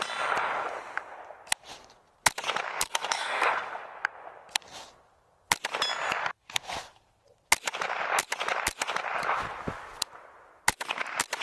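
Smith & Wesson M&P 15-22 .22 LR rifle fired in quick semi-automatic strings, the sharp reports coming in clusters and each group trailing off in an echo. High metallic pings follow some of the shots: rounds striking a steel silhouette target at 50 yards.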